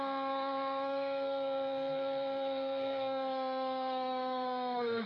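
A male football radio commentator's drawn-out goal cry, "gol" held as one long steady note for nearly six seconds, dipping in pitch as it ends, for a late winning goal.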